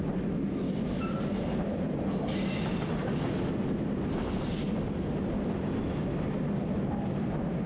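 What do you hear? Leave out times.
A moving train.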